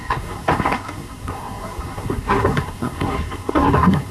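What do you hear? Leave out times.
A wooden 2x4 stud-wall frame being handled and raised: irregular knocks and scrapes of lumber.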